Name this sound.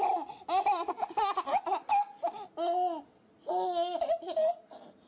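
baby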